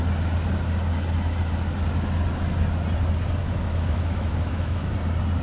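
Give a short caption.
Steady low rumble of wind buffeting the camera microphone while hanging aloft on a parasail, with a faint even hiss above it.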